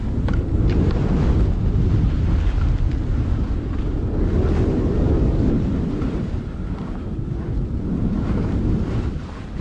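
Wind buffeting the microphone of a downhill skier's camera, over the hiss and scrape of skis sliding and carving on packed snow, rising and falling through the run.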